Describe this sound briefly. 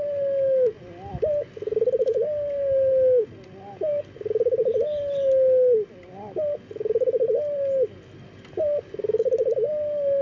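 Male Barbary dove (puter) in breeding condition cooing over and over, calling for a female.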